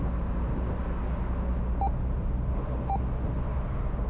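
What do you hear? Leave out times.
Lowered Mazda Miata's four-cylinder engine and road noise heard from inside the cabin while driving.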